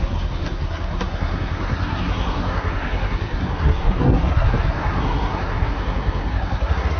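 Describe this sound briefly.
Kawasaki 250 cc parallel-twin motorcycle engine running under way.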